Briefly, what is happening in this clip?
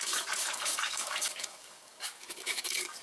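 Hand vegetable peeler scraping the skin off potato and courgette in quick, repeated strokes.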